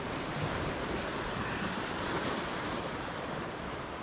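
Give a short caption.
Sea surf washing and breaking against the rocks below in a steady rush, with some wind on the microphone.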